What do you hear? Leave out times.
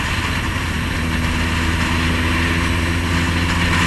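Motorcycle engine running at a steady cruise, its low hum rising and falling gently in pitch with small throttle changes, under wind rushing over the microphone that swells and fades.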